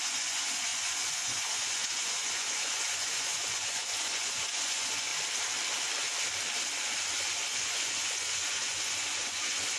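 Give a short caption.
Hot fat and red chilli sauce sizzling in a steel pan over a gas flame: a steady, even hiss.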